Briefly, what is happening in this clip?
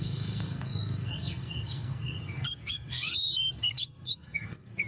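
Oriental magpie-robin (kacer) singing loudly in runs of rapid, varied whistled phrases broken by short pauses, over a steady low hum.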